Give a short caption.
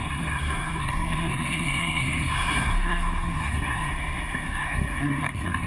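Harley-Davidson police motorcycle's V-twin engine running beneath the onboard camera at low speed through a cone course, its pitch rising and falling again and again with the throttle.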